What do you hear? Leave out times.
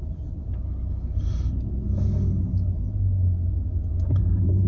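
Low, steady rumble of a car's engine and tyres heard from inside the cabin while driving slowly.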